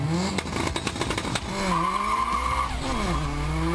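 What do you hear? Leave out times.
Tuned turbocharged flat-four of a Subaru Impreza WRX STI (GRB), about 775 PS, accelerating hard through the gears. Its pitch climbs, falls at each upshift and climbs again, over and over.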